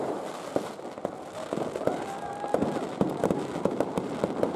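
Fireworks and firecrackers going off: a dense, irregular run of sharp cracks and pops over a continuous crackling hiss.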